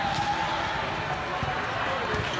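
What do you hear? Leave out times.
Indoor volleyball play: the ball being served and struck in rallies, sneakers squeaking on the court, and players' voices calling out.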